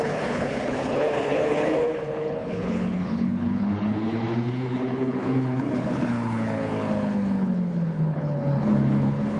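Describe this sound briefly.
Ferrari sports cars, among them a Ferrari 360 Spider, driving past one after another, engines revving up and easing off again and again.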